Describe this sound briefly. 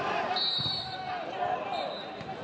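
Crowd and players shouting and chattering throughout, with a few sharp thuds of a volleyball bouncing on the court.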